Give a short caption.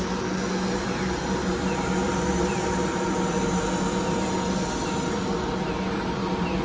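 Street traffic with a steady hum of vehicle engines.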